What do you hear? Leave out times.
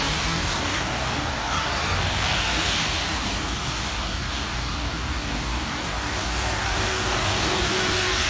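Road vehicles hissing past one after another on wet pavement, each a long swell of tyre spray, over the steady rumble of a freight train's empty tank cars rolling by.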